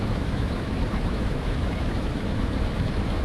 種瓜坑溪, 成功里, Puli Township - Flow
Stream sound, Flow
Nantou County, Taiwan, 19 April 2016